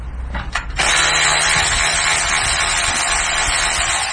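Cordless electric ratchet running steadily for about three and a half seconds, starting about a second in and stopping sharply, as it unscrews a bolt.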